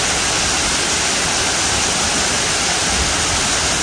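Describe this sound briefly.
Steady rush of running water from a mountain stream and waterfall.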